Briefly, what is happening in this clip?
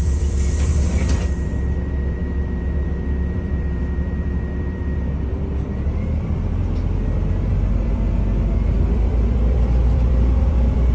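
Inside a moving NefAZ-5299 city bus: steady low engine and road rumble, the engine's pitch shifting as the bus changes speed.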